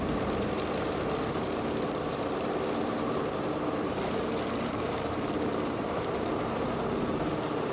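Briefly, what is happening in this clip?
Steady drone of the B-24 Liberator's four Pratt & Whitney R-1830 radial engines and propellers in cruise, heard from inside the fuselage.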